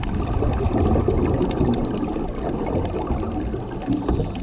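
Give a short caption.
Choppy sea water splashing and sloshing against a camera held at the surface, over a steady low rumble.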